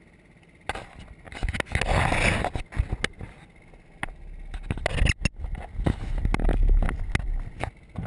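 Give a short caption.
Handling noise of an action camera being fixed to a scooter's mirror stem.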